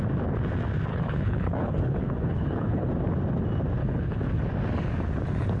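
Steady wind rush on the microphone with road noise, from moving at about 55 km/h.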